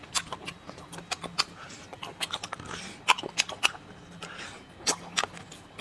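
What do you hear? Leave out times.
Wet mouth sounds of a person sucking marrow out of a cut bone section: many sharp lip smacks and clicks.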